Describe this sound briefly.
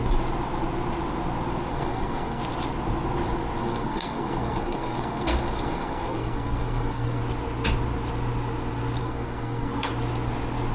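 Bagel dough being pressed, folded and rolled by gloved hands on a stainless steel table.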